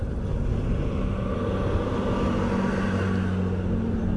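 Motorcycle engine running steadily at cruising speed, its even hum holding one pitch from about a second in, with wind rushing over the microphone.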